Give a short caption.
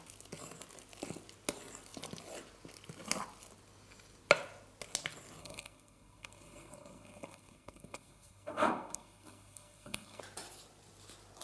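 Fluffy slime made of glue and shaving foam being squeezed and stretched by hand in a glass bowl: soft, irregular sticky crackles and squelches.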